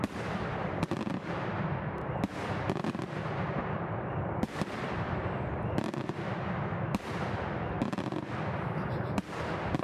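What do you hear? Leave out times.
Daytime fireworks display: aerial shells bursting overhead with sharp bangs.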